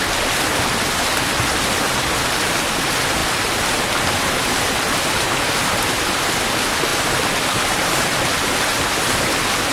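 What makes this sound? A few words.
water flow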